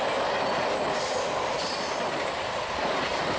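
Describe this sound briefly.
Passenger cars of a Canadian Pacific business train rolling past on the rails: a steady rush of wheel-on-rail noise with clickety-clack over the rail joints.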